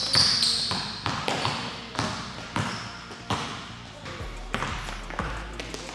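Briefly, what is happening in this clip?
A basketball being dribbled on a hardwood gym floor, its bounces coming irregularly.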